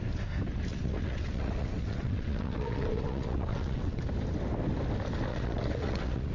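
Wind buffeting the camera microphone, with the mountain bike rattling and chattering over a rough dirt trail, ridden fast with no braking.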